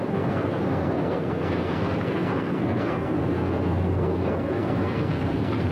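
Heavy mining machinery, a dragline excavator working its bucket, giving a steady mechanical rumble with irregular clatter; a low hum grows stronger about halfway through.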